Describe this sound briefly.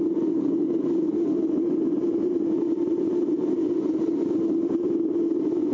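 Camper's engine and tyres making a steady, unbroken drone while driving through a road tunnel.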